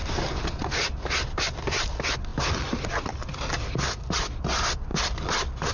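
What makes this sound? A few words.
hand brush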